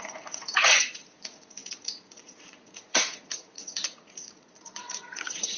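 A hen's egg being cracked by hand over a small frying pan: a few sharp taps and cracks of the shell, with lighter shell ticks between. A faint sizzle starts about four and a half seconds in as the egg goes into the hot oil.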